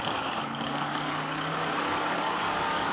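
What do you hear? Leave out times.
Enduro race car's engine running hard at speed, heard from inside the car over a heavy haze of road and wind noise.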